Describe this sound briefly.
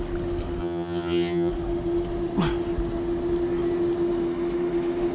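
A boat motor running steadily.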